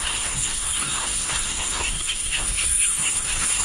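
Night chorus of insects and frogs: a steady high-pitched insect drone, with a short chirp repeating about four times a second. A few soft rustles of grass underfoot.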